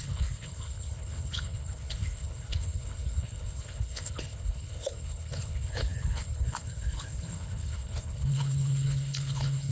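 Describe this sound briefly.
A person chewing crisp slices of green mango: scattered crunches and wet mouth clicks.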